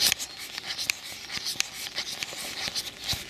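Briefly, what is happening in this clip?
A camera lens being wiped right at the microphone to clear it of mist: irregular rubbing and scuffing handling noise with scattered sharp clicks.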